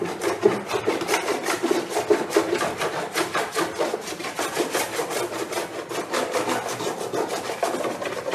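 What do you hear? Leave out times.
A painted panel being abraded by hand, sanding or scraping the paint with quick back-and-forth rubbing strokes. It runs in a steady scrubbing rhythm.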